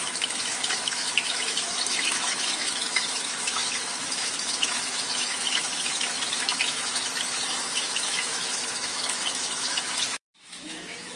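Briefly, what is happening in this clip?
Cornflour-coated chicken pieces frying in hot oil in a pan: a dense, steady sizzle full of small crackles.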